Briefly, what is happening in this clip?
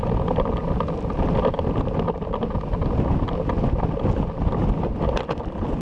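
Wind buffeting an action camera's microphone while the bicycle it rides on is moving: a loud, steady rumble with little above the low and middle range.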